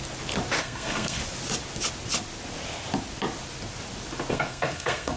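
Bench chisel paring a Douglas fir post: a run of short, irregular slicing and scraping strokes with small sharp ticks as the edge cuts through the wood fibres.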